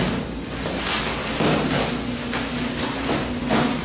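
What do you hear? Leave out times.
Plastic bubble wrap crinkling and rustling as it is cut with scissors and pulled loose by hand, with several sharper crackles.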